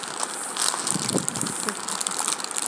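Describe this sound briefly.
A crinkly plastic snack wrapper rustling and crackling in irregular bursts as a toddler's hands grip and shake it.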